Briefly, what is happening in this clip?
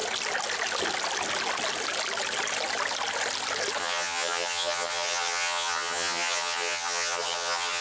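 Bridge Creek running into a millpond: a steady, even rush of flowing creek water.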